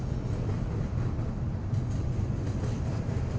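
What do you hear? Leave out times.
Freight train of covered hopper cars rolling past: a steady rumble and wheel-on-rail noise.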